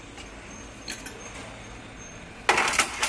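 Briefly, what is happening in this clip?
Metal clinks and knocks from handling a Honda CG 125's disassembled front fork tube and its parts against a metal drain tray.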